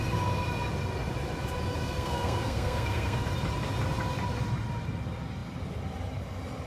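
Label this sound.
freight train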